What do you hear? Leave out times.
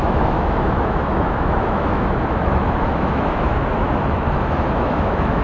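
Car driving through city traffic: steady road and tyre noise with a low engine hum that rises and fades.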